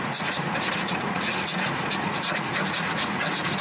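Marker pen writing on paper: a run of short, faint scratchy strokes as words are written out by hand.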